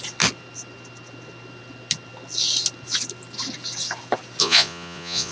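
Paper and board being handled on a cutting mat: short rustles and scrapes as the paper covering is folded and pressed around an album-cover corner, with scattered small clicks. Two sharp taps stand out, one just under half a second in and a louder one near the end.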